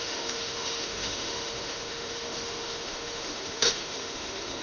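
Sliced ivy gourd sizzling as it fries in oil on high heat in a steel kadhai, stirred with a steel spoon. Just before four seconds in, one sharp clack of the spoon against the pan.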